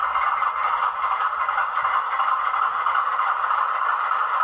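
A sound-fitted OO gauge model Class 50 diesel locomotive's decoder playing a steady, rough engine idle through its small onboard speaker, thin and without bass.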